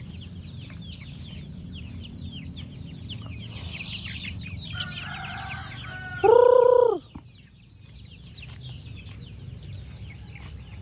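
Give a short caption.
Free-range village chickens (ayam kampung).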